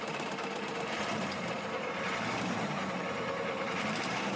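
A 1989 Ford F-450's 460 cubic-inch (7.5 L) V8 running at a steady fast idle of about 1,500 rpm just after a cold start, heard from inside the cab. There are a couple of brief louder swells about halfway through and near the end.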